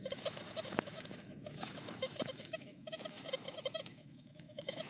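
Dry, stony soil being dug and thrown aside, with clods and pebbles pattering and rattling down, and one sharp knock about a second in.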